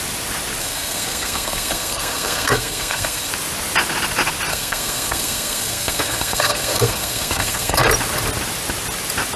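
Plastic clicks and light knocks from the rear of a Ford Focus MK2 headlight being handled, as its dust cover comes off and the bulb's connector and clip are worked loose. There is a sharp click about seven seconds in and a short rattle of clicks just after.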